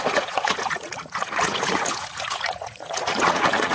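Shallow muddy water splashing and sloshing continuously as a hand swishes a sand-caked plastic toy car back and forth to wash the sand off.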